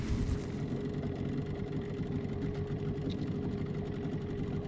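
A boat's outboard motor running steadily: a low rumble with a steady hum over it.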